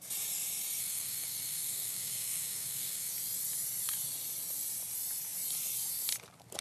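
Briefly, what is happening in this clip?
Aerosol spray can spraying a matte coating onto a plastic duck decoy: a few short clicks first.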